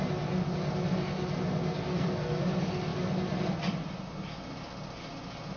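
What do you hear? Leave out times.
CNC-converted RF-45 clone milling machine running a program, its axis stepper motors driving the table with a steady hum and several held tones.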